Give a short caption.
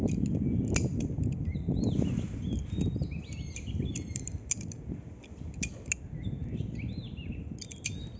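Balisong (butterfly knife) being flipped: the handles clack and click irregularly as they swing around the pivots and meet.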